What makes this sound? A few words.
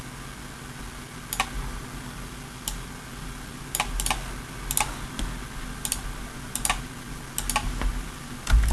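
computer mouse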